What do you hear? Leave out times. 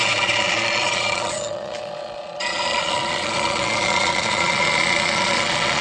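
Bench grinder with a fine wheel, the motor running steadily while a bowl gouge in a pivoting jig is ground to a modified grind.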